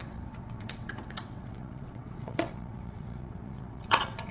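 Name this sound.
metal bracket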